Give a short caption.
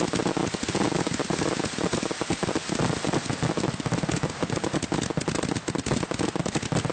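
Aerial fireworks.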